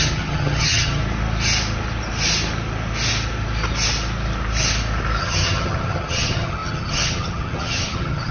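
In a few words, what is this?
footsteps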